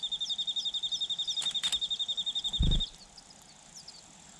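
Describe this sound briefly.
Insects calling: a high, buzzing, pulsed trill that swells and fades several times, over a steady fast ticking. Three dull low thumps and a sharp click break in at intervals.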